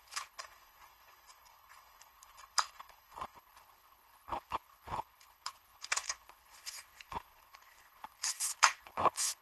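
Small sharp clicks and snaps of a Sony Walkman WM-EX610 cassette player's casing being handled and pressed back together, several scattered clicks with a quick cluster about five and a half seconds in and the loudest click about eight and a half seconds in.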